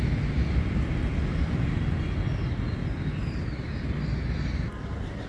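A steady low rumble of a distant engine.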